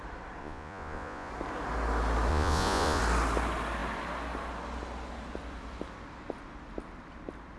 Valvasorjeva ulica, Maribor, Slovenia - walking
among steps and car fraffic